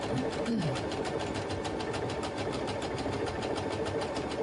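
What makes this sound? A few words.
sewing machine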